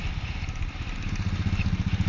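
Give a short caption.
Royal Enfield 350's single-cylinder engine running while riding, with a steady, even exhaust beat.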